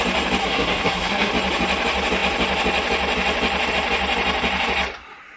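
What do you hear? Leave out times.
Electric starter cranking an old marine diesel engine steadily without it firing, run to push air bubbles out of the fuel line through a cracked bleeder valve.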